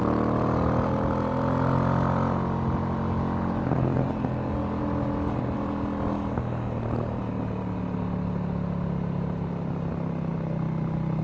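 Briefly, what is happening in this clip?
A 2018 KTM 790 Duke's parallel-twin engine through its stock exhaust, under way.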